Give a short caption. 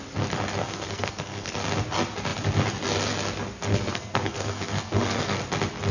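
Electrical fault arc at a pole-mounted distribution transformer's insulators and bushings: a steady low mains buzz under continuous sizzling crackle, broken by irregular sharp cracks as the arc flares and throws sparks.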